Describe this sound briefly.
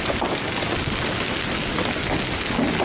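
Heavy rain mixed with hail falling on wet stone paving: a steady dense hiss full of sharp ticks from hailstones and large drops striking.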